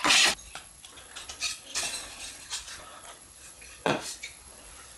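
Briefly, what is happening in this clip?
Hand file strokes, coming in short bursts with pauses.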